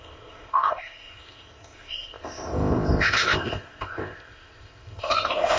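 Kookaburra calls in bursts: a short call about a second in, a loud run of rapid cackling calls around the middle, and another call near the end with a low thump under it.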